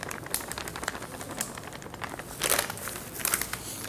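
Plastic flour bag crinkling faintly as it is handled and flour is shaken out of it, with a couple of louder rustles past the middle.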